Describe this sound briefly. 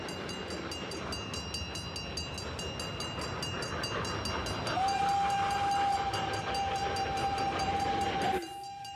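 Steam train passing at speed, its wheels and carriages rattling in a fast, dense rush.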